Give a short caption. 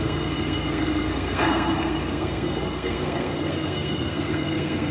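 Steady industrial machinery drone with a continuous low hum.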